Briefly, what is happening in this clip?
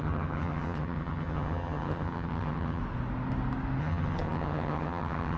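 Steady road traffic noise from passing cars.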